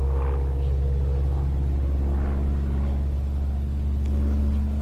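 Van's RV-7 single-engine propeller airplane droning steadily in the distance as it flies away, with a sharp click near the end.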